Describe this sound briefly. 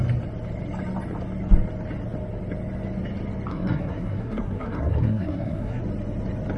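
Range Rover L322 3.6 TDV8 diesel running at low speed over a rough track, heard from inside the cabin as a steady hum.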